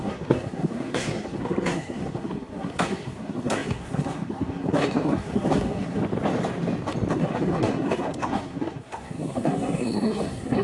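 Passenger train wheels clattering over rail joints and points, heard from on board, with a dense rumble and a string of irregular clacks. Near the end a short high-pitched wheel squeal rises above the clatter.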